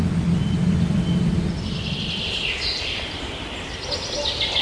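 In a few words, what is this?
bird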